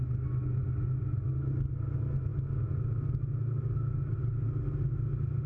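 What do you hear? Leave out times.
Scarab powerboat's engine running steadily while the boat is underway, a loud, even low drone with no change in speed.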